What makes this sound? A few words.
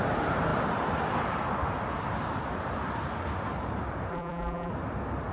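road traffic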